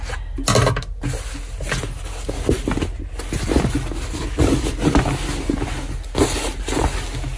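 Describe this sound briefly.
Hands turning out and smoothing a woven fabric tote bag: cloth rustling and brushing, with scattered light knocks and taps against the table.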